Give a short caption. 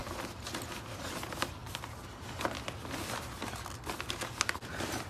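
Nylon fabric storage bag rustling and crinkling as it is pulled down over a folded EchoSmile collapsible wagon, with many small clicks and knocks from handling it.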